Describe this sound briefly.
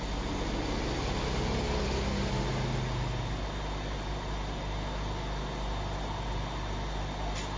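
Hot-air rework station blowing steadily with a low hum and an airy hiss as it heats a phone's CPU to lift it off the board.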